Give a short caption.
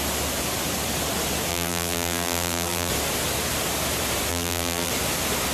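Steady rushing of waterfalls pouring into a lake.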